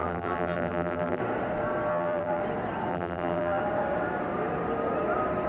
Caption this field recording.
From this spot, one can see across the old city of Fès, or Fès Bali, and hear all the sounds emanating from the city. This recording was made during the afternoon adhan, where the voices from many mosques mix with the natural sounds.